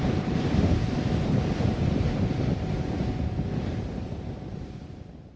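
Wind buffeting the microphone over the rush of water, with a faint steady tone underneath, fading out about five and a half seconds in.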